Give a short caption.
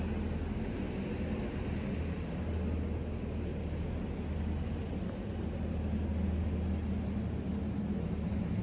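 Street traffic: a low, steady drone of bus and car engines running.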